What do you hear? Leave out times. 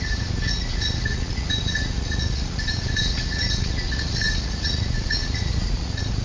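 Small bells tinkling faintly and continuously in the woods, over a low steady rumble.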